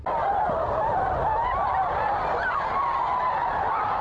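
A large crowd of women wailing and sobbing together: a loud, dense mass of high, wavering cries that starts suddenly a moment in.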